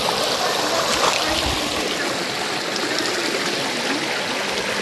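Shallow stream running over pebbles and stones, a steady babble, with a few faint clicks a little over a second in.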